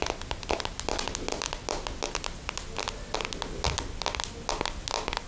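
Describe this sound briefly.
Close-miked ASMR mouth sounds: rapid, irregular wet lip and tongue clicks and smacks with sticky lip gloss on the lips.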